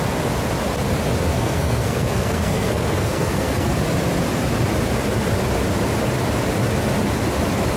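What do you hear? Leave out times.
Mountain stream rushing through rapids over granite boulders: a steady, loud wash of water.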